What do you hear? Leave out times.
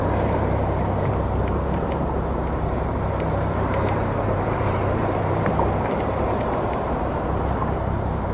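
A boat motor running steadily with a low hum, with a few faint clicks over it.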